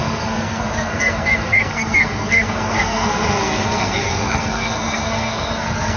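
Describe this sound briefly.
Small folding F17 training quadcopter hovering, its propellers giving a steady buzz.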